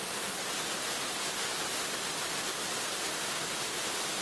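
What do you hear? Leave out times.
Floodwater gushing out of a karst cave mouth and cascading down a rocky channel: a steady, loud rush of white water from a cave spring in flood after heavy rain.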